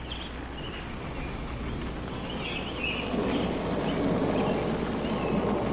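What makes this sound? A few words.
birds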